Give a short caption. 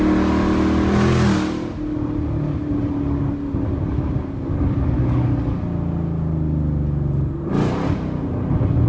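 2020 Ford Mustang GT's 5.0-litre V8 running through a straight-piped MBRP cat-back exhaust, revved so that its pitch climbs and drops several times.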